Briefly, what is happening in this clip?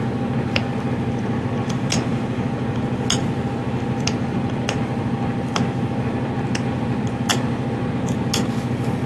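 Flintknapping.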